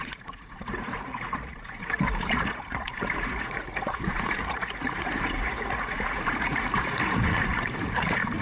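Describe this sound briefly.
Kayak paddle strokes splashing and river water rushing against a playboat's hull, heard from a camera on the bow, with a few short low thumps scattered through.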